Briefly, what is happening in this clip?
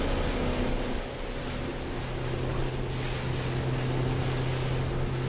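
Small motorboat under way: its engine running with a steady low hum over water rushing and splashing past the hull.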